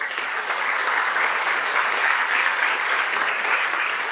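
Audience applauding, swelling in the first moments and then holding steady.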